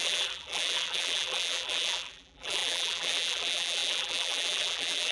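Compressed air and lacquer thinner hissing loudly from an air-hose siphon spray gun blown into the oil galleries of a Ford FE V8 engine block, flushing crud out of the gallery and bearing holes. There is one long blast, then a run of short blasts about three a second, with a brief stop near the middle.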